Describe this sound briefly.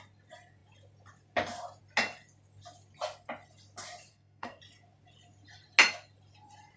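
Wooden spatula scraping and knocking against a metal frying pan while stir-frying minced chicken, in irregular sharp clicks and scrapes. A faint steady low hum runs underneath.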